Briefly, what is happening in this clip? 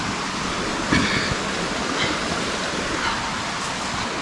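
Mountain stream water rushing steadily.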